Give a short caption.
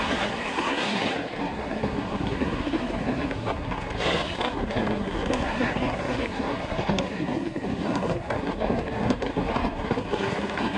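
Trek Slash full-suspension mountain bike riding fast downhill. Wind rushes over the action-camera microphone, and the tyres and frame keep up a constant rumble and rattle over snow and dirt, broken by frequent short knocks from bumps.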